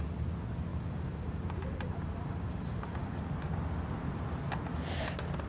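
Steady high-pitched drone of insects, likely crickets, singing without a break, with a few faint clicks of the plastic Nerf blaster being handled near the start and about four and a half seconds in.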